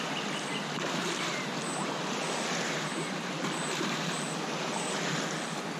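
Small lake waves lapping on a sandy shore: a steady watery wash with a few brief splashes, the sharpest about half a second in.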